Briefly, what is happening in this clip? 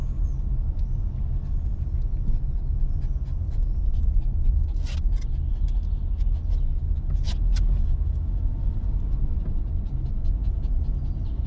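Car being driven, heard inside the cabin.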